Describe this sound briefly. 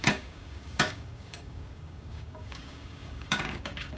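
Irregular light metallic clicks and clinks of hand-work at a BSA A70 Lightning's engine casing as stator wires with bullet connectors are fed through the hole beside the gearbox.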